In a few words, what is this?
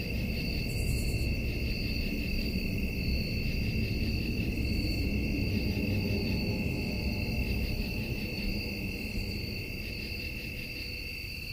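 cricket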